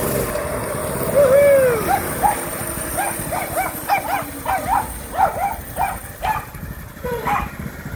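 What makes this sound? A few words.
animal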